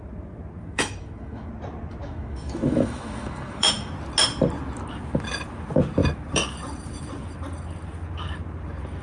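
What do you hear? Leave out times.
Metal spoons clinking against porcelain plates at a meal.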